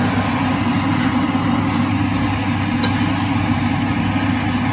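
Steady low hum of a kitchen appliance running by the stove, even and unchanging, while an omelette cooks in a frying pan.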